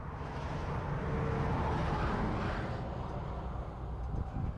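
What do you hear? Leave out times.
Highway traffic passing close by.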